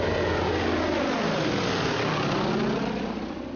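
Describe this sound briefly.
Boeing B-17 Flying Fortress's four Wright R-1820 Cyclone radial engines droning as the bomber makes a low pass overhead.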